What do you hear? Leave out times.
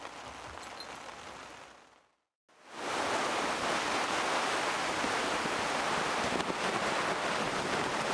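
Steady rain falling on a camp tarp, heard from underneath it, in four takes with brief silent gaps between them.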